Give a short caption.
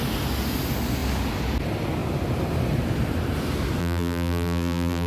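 Steady rush of street traffic with motorcycles passing close by.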